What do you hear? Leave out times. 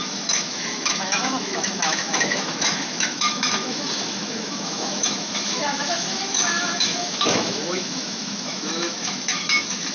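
Meat and vegetables sizzling on a flat steel teppanyaki griddle, with frequent sharp clicks and scrapes of a metal spatula against the plate.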